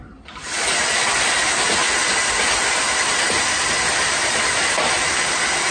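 Lego Technic tank's twelve Powered Up L motors, gearing and plastic tracks whirring steadily as it turns on the spot, starting under half a second in, with a single click about four and a half seconds in.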